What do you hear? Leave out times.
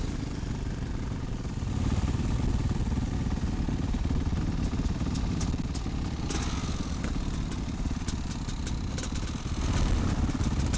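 Off-road motorcycle engine running close to a helmet-mounted microphone, revving up and down as the bike rides.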